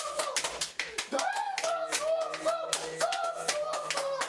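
A voice singing held, wavering notes over many sharp claps or knocks, several a second.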